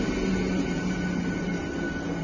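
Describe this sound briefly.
An Indian Railways EMU electric local train passing close by: the rumble of its wheels on the track with a steady electric whine from its traction motors, drifting slightly lower in pitch.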